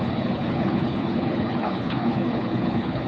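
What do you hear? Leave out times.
JCB 3DX backhoe loader's diesel engine running steadily under digging load, with a few sharp knocks as the bucket works the soil and stones and dumps a load into a trolley.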